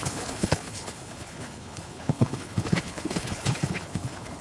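Pony's hooves striking a dirt arena at a canter: a few hoofbeats at the start, then a quick run of them from about two seconds in as it strides up to and takes off over a small jump.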